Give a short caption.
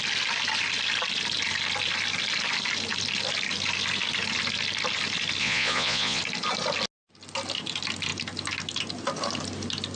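Dried red chilies frying in hot oil, a loud steady sizzle.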